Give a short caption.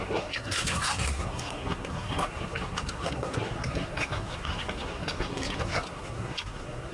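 Close-miked eating sounds as fish curry and rice are eaten by hand: wet chewing and sharp mouth clicks, with fingers squelching in the curry.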